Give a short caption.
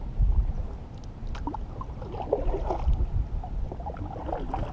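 Paddle strokes through calm creek water, the blade dipping, pulling and dripping in a few separate splashy strokes.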